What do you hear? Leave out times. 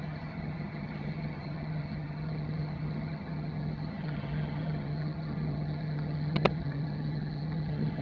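Boeing 737-800's CFM56 jet engines running at taxi power: a steady low drone over an even hiss.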